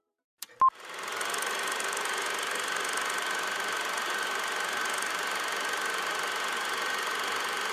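A click and one short, very loud beep about half a second in, then a small engine starts running steadily and keeps running.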